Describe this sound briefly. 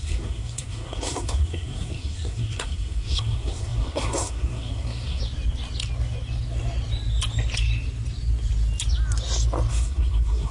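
Eating sounds: small scattered clicks and taps of a spoon and fingers picking flesh off a cooked fish head in a metal dish, over a steady low rumble, with a few short bird chirps in the background.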